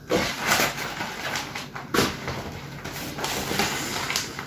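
A scoop digging into a bowl of moist, dark seed-based carp bait mix and tipping it into a plastic bag: a few irregular scrapes and rustles, the sharpest about two seconds in.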